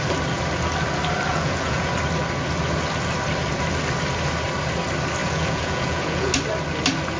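Chicken pakodi deep-frying in a large kadai of hot oil: the oil sizzles and bubbles steadily over a low steady rumble. A few sharp metal clicks from the skimmer against the kadai come near the end.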